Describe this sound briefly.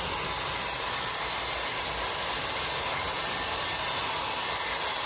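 Dyson Airwrap hair styler running with its curling barrel, a steady rush of blown air from its motor as it wraps a section of hair around the barrel.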